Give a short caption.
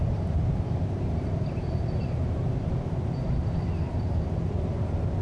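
Outdoor ambience.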